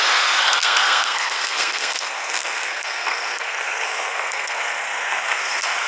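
Steady rush of sea and wind noise with scattered sharp clicks and knocks from the camera being handled and swung about. The rush drops a little after about a second and a half and swells again near the end.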